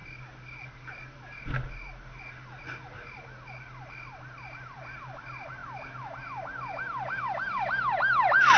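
Siren with a falling wail that repeats about two to three times a second and grows steadily louder. A sharp knock comes about one and a half seconds in, and a loud burst of noise starts near the end.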